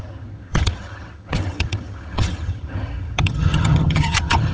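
Shotgun shots at flushing prairie chickens: three sharp reports roughly 0.8 s apart, followed by a few lighter clicks and wind noise on the microphone.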